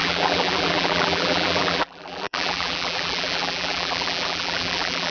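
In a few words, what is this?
waterfall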